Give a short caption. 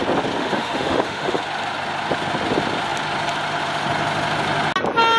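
Scania 142's 14-litre V8 diesel running as the truck drives slowly past.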